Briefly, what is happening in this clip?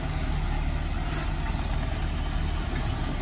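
Diesel engine of a three-axle dump truck running steadily at low speed as the truck creeps forward.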